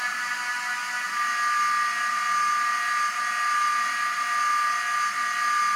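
A steady whine made of several held tones over a background hiss, with no break or change in rhythm: a constant machine or electrical hum.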